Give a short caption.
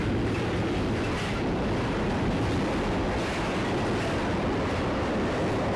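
Freight train of tank cars rolling past at close range over a railway bridge: a very loud, steady rumble of steel wheels on the rails, with a few faint clicks.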